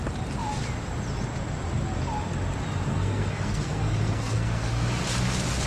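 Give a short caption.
Forest ambience.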